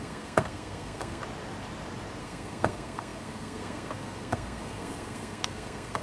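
Laptop clicks: about eight short, sharp clicks scattered over a faint steady hiss, with a quick cluster of them near the end.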